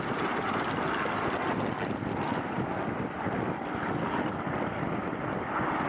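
A formation of Supermarine Spitfires flying past at a distance, their piston engines making a steady drone, with wind buffeting the microphone.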